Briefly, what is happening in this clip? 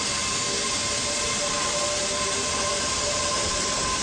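Peppercorn A1 steam locomotive 60163 Tornado running slowly into the station platform with a steady hiss of steam.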